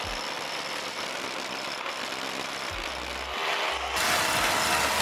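A power drill runs steadily, driving a long masonry bit into a brick wall. A larger bit is enlarging the pilot hole for the EV cable. The drilling gets louder for about the last second.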